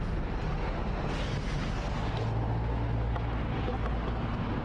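Loud, steady rumble of wind buffeting an action-camera microphone together with pro scooter wheels rolling over a concrete sidewalk while riding.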